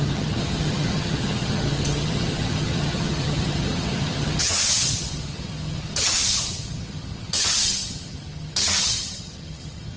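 Sig Sauer P226 X-Five full-metal CO2 BB pistol fired four times, semi-automatic with blowback. The first shot comes about four and a half seconds in and the others follow at roughly a second-and-a-half intervals, each a sharp crack that dies away over about half a second.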